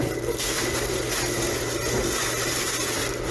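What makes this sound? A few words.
market ambience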